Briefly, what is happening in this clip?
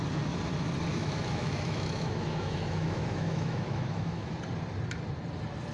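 A motor vehicle engine running steadily, a constant low hum with no revving.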